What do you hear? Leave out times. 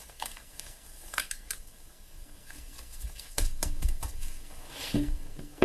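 Soft plastic crinkling and rustling as a trading card is slid into a clear plastic sleeve.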